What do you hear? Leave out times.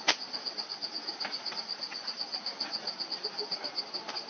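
Forest insect chirring steadily in a fast, even pulsing trill.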